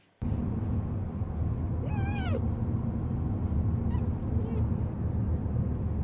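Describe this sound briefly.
Young Magyar Vizsla whining and yowling in the back seat of a moving car, over the car's steady road rumble.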